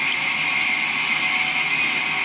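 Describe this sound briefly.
Vertical band sawmill running and cutting through a wooden slab, a steady loud mechanical whine with a high hiss.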